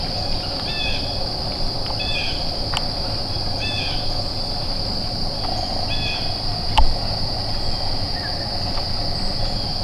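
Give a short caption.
Woodland insects droning steadily on one high pitch, with short bird chirps coming and going over it. A few sharp clicks or snaps break in.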